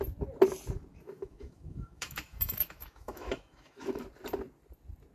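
Small metal clinks of nuts and washers being handled and fitted onto the bolts of a tractor wheel rim, among irregular knocks and rustling.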